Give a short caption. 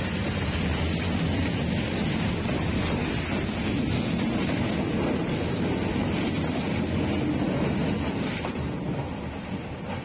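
D19E diesel-electric locomotive and container freight wagons rolling past close by.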